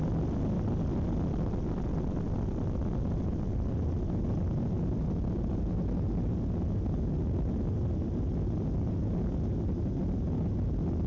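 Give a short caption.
Boeing 737-800 jet engines at takeoff thrust, heard inside the passenger cabin: a loud, steady rumble through the takeoff roll, liftoff and initial climb.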